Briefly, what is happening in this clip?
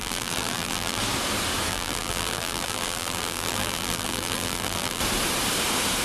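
Freight train behind an electric locomotive passing close by.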